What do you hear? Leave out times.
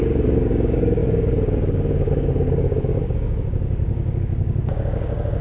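2019 Yamaha MT-07's parallel-twin engine running through a drilled-out exhaust at low speed in traffic, its pitch rising and falling as the throttle is opened and closed.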